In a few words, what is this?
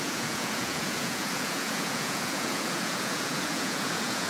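stream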